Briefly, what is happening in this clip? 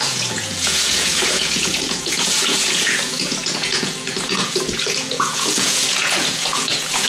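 Orange soda pouring from a plastic bottle and splashing into a basin of soda, with a gloved hand sloshing a soaked shirt in the liquid.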